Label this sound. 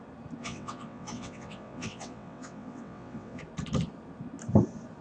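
clicking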